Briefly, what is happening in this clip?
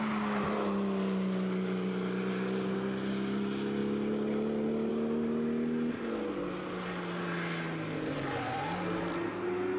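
A string of performance cars driven hard past one after another, each engine revving and changing gear so its pitch climbs and falls.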